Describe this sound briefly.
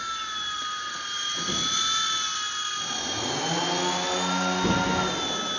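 4-channel micro single-rotor RC helicopter's electric motor and rotor whining at a high pitch that wavers up and down with the throttle, over a rotor hiss.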